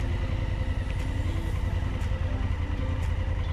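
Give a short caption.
Adventure motorcycle engine running under way with wind noise, heard from a camera mounted on the bike.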